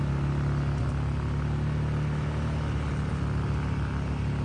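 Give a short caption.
ATV engine running steadily while riding a dirt trail.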